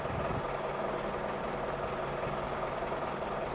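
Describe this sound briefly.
Mobile crane's engine running steadily at a constant speed, with a couple of brief clicks.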